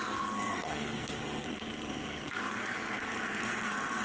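Handheld suction microdermabrasion wand running with a steady hiss. Four sharp clicks come in the first two and a half seconds as the tip is worked over the skin, the last the loudest.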